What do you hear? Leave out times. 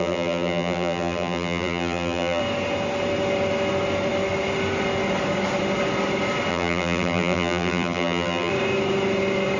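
Rice husk grinding machine and its cyclone blower running.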